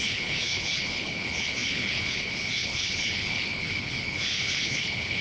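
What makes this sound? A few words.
frogs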